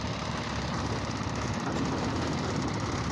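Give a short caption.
Automated side-loader garbage truck running as its hydraulic arm works the carts.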